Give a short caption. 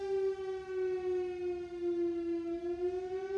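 Fire engine siren wailing.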